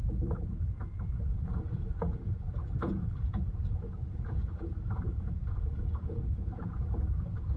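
Water slapping and lapping against the hull of a small boat drifting at sea, over a steady low rumble, with scattered small knocks and clicks. One sharp click about three seconds in is the loudest sound.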